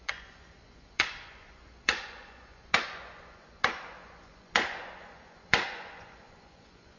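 Seven heavy blows struck at a steady pace, about one a second, the first one lighter, each followed by a short echo.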